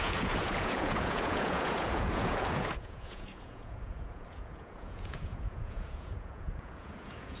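Rushing water of creek rapids around a kayak, loud and steady, cutting off abruptly about three seconds in. A quiet stretch follows, with faint water sounds and a few small ticks.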